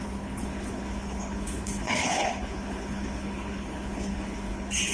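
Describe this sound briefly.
An egg being broken open by hand over a plastic mixing bowl.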